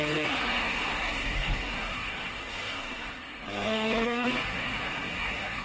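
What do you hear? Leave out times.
KTM 150 SX dirt bike's single-cylinder two-stroke engine being ridden hard, its pitch climbing and dropping again and again as the throttle is opened and closed.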